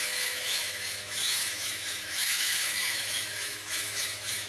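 HSP 94123 Flying Fish 1:10 electric drift car with a brushed motor, running on a tile floor: a hissing scrape of its tires sliding across the tiles, mixed with the whir of the motor and drivetrain. It swells and eases every second or so.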